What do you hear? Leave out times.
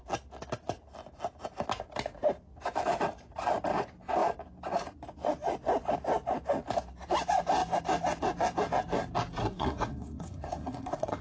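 Fingers rubbing and squeezing slime-filled latex balloons.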